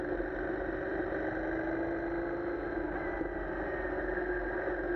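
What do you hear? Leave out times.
Royal Enfield Interceptor 650's parallel-twin engine pulling under load as the motorcycle accelerates along the road.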